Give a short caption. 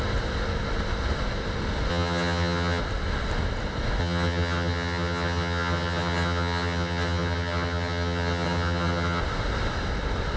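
KTM 390's single-cylinder engine running at a steady cruising speed, under heavy wind rumble on the microphone. The engine note holds steady.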